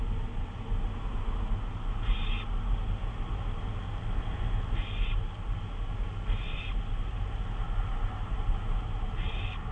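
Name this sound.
barn owl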